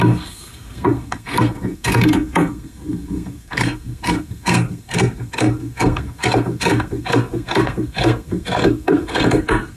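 Scissors snipping through fabric: a run of crisp blade clicks, unsteady at first, then settling into a steady rhythm of about three snips a second.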